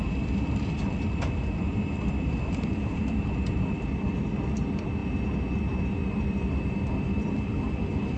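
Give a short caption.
Airbus A320 cabin noise while taxiing, heard from a seat near the back: a steady low rumble of the jet engines and the rolling airframe, with a faint steady high whine.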